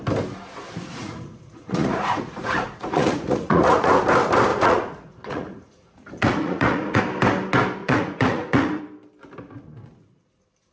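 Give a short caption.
Kitchen tap running into a stainless-steel sink while a grey plastic board is washed under it, with scrubbing strokes through the water.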